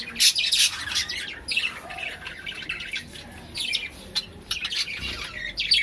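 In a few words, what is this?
birds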